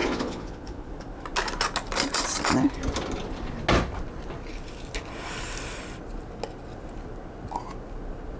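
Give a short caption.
A spoon clinking and scraping inside a small metal can, in quick bursts of several strikes a few times over, as thick tomato paste is knocked out of the can into a crock pot.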